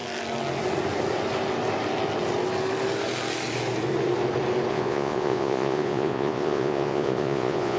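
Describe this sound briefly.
A pack of asphalt modified race cars running at racing speed on a short oval, their V8 engines blending into one continuous drone. Several times single cars pass close, each swelling louder with its engine note sliding in pitch.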